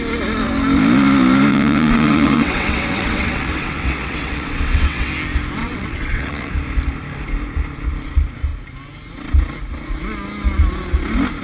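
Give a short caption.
Motocross bike's engine, heard from on board, revving up and dropping back again and again as it accelerates out of corners and shifts gear, with constant wind rumble and knocks on the microphone.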